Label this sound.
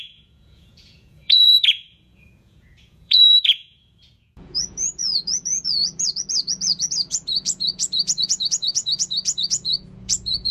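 bird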